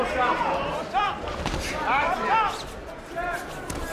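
Kickboxing bout heard from ringside: scattered shouts from the corners and crowd, and one sharp thud of a strike landing about one and a half seconds in.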